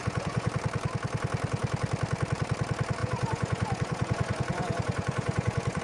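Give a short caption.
Engine of a pond-draining water pump running steadily with an even, rapid chug.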